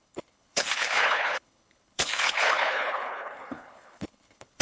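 Henry U.S. Survival Rifle (AR-7), a semi-automatic .22 LR, firing three shots about two seconds apart. Each crack has a quick second crack close behind it and a fading ringing tail.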